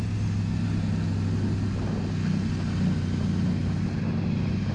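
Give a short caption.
ATV engine running at a nearly constant pitch, with only small shifts in engine note for the whole stretch.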